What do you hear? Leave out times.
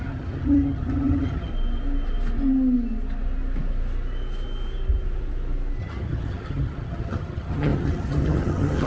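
Seoul Gyeongui-Jungang Line electric commuter train running, heard from inside the carriage as a steady, loud low rumble.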